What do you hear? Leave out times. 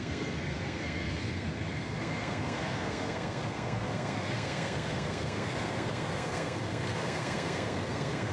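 Jet airliner engines running.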